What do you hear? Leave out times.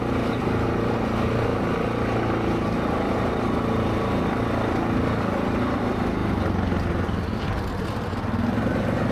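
ATV engine running steadily while riding along a dirt trail.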